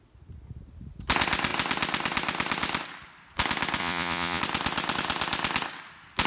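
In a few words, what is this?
machine gun simulator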